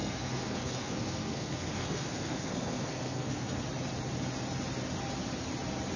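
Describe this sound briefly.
Soybean processing machinery running steadily.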